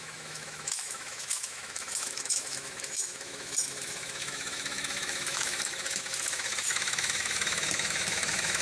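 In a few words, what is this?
tractor engine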